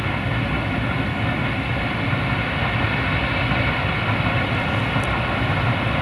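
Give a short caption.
Electroputere 060-DA (LDE2100) diesel-electric locomotive's Sulzer engine running steadily under load as its freight train approaches, growing slowly louder.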